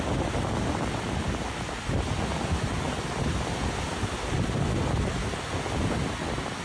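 Surf breaking and washing up the beach, a continuous rushing that swells and ebbs, with wind buffeting the microphone.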